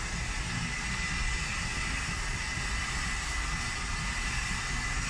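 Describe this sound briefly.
Handheld hair dryer running steadily: a constant rush of air with a thin high whine.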